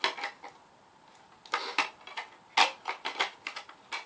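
Plastic DVD case being handled and tilted in the hands: scattered soft clicks and rustles, the loudest about two and three seconds in.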